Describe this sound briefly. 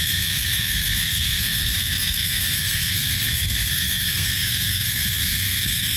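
Steady, unbroken high-pitched drone of a forest insect chorus, over a low rumble of wind or handling noise on the microphone, with a few faint clicks.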